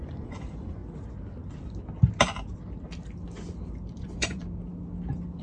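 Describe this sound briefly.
Metal serving spoon and fork clinking against a ceramic platter while biryani is scooped.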